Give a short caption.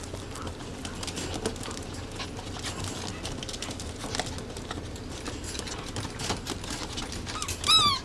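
Small puppies moving about and playing, with scattered clicks and scuffles.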